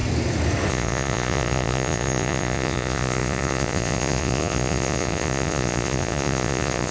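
Diesel-electric locomotive of the Alsthom AD24C class (No. 4146) standing at the platform with its engine idling, a loud, steady low hum.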